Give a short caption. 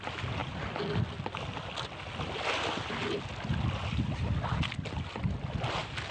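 Wind buffeting the microphone and water sloshing against the hull of a small wooden outrigger boat, a steady low rumble with frequent short knocks throughout.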